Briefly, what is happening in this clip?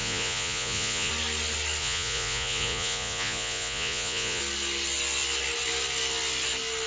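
Gyroscope's heavy aluminium flywheel rotor running at about 4,000 to 5,000 RPM on its DC motor, a steady mechanical whir with several pitched tones, while the gimbal motor works to keep the two-wheeler balanced.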